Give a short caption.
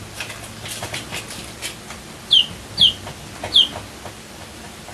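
Baby chick peeping.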